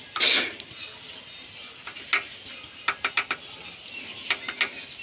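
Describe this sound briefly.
Scattered metallic clicks and taps of hand tools against the valve rocker arms and adjusting screws of a Nissan truck diesel engine during a valve clearance check.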